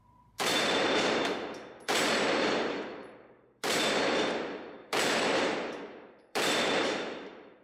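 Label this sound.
carbine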